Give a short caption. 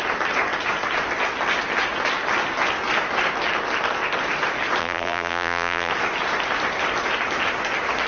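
Audience applauding: a dense, even run of many hands clapping that holds steady throughout.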